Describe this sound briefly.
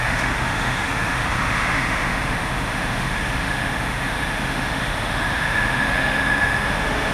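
F-16C fighter jet's turbofan at taxi power.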